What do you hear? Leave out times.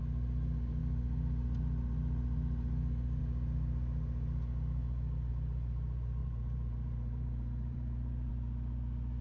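Ferrari SF90 Stradale's twin-turbo V8 idling steadily with a deep, even rumble.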